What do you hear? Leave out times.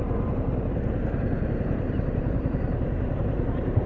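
Yamaha R15 V4's 155 cc single-cylinder engine idling steadily.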